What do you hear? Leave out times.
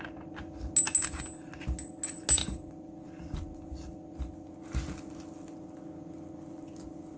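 Brass pipe fittings clinking and clicking against each other as they are handled and screwed together by hand.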